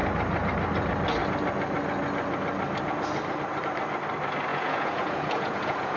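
Ursus C-392 tractor's diesel engine running steadily as it tows a Strumyk 2.4 disc harrow through stubble, the harrow's discs working the soil, with a few sharp knocks from the machinery. Fairly quiet overall.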